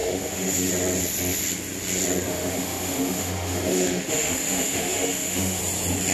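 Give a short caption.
A motor running steadily, its pitch wavering a little, with a hiss of water spraying under a stand-on mower's cutting deck as the deck is washed out.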